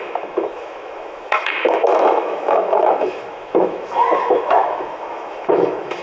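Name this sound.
pool balls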